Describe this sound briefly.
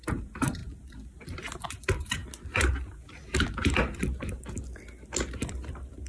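Irregular clicks, taps and rustles of paper and small objects being handled on a wooden table.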